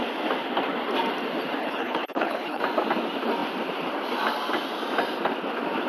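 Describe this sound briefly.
East Coast InterCity 125 (HST) train passing: its Mark 3 coaches rolling by with a steady rumble of wheels on rail and frequent clicks as the wheels cross rail joints and points.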